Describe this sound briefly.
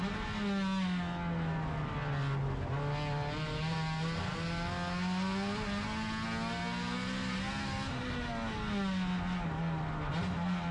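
Race car's engine heard from inside the stripped cabin under hard driving, the revs climbing and falling over and over.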